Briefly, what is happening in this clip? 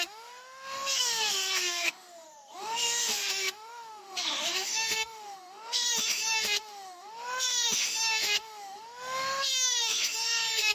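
Handheld electric wood planer running and cutting along a timber beam in short repeated passes.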